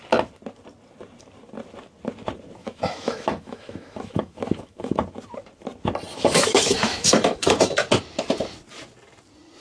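Small clicks and scrapes of screws and a metal curtain rail being handled overhead as a screw is worked in by hand, with a dense run of rattling clicks about six seconds in that lasts about two seconds.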